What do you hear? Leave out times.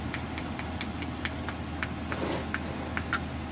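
Scattered light clicks and clinks of utensils and containers as a street food stall is set up.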